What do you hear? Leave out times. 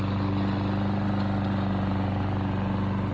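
Lawn mower running steadily while mowing, a constant engine hum.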